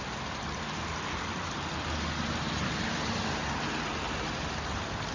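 A small stream flowing with a steady rush of water, under a low rumble that grows louder about two seconds in.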